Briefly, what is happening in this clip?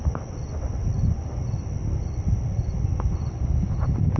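Night insects: crickets chirping in an even, repeating pulse over a steady high-pitched insect drone. A low rumble swells underneath and is the loudest part, with a few faint clicks.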